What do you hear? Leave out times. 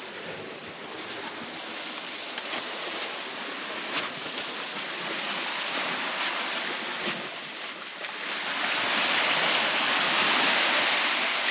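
Small waves washing up on a sandy beach.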